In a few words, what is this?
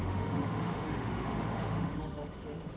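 bus engine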